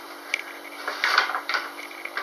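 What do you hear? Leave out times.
Brown paper carrier bag crinkling and rustling in a string of short, irregular crackles as a cat pushes its way inside it.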